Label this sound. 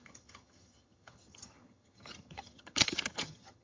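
plastic card sleeve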